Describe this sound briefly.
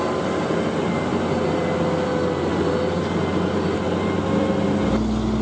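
Heavy diesel trucks running under load, a steady engine drone.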